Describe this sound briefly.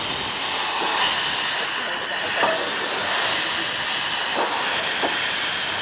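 Miniature 15-inch-gauge steam locomotive letting off steam in a steady, loud hiss, with steam blowing from its open cylinder drain cocks, and a few sharp clicks of metal over it.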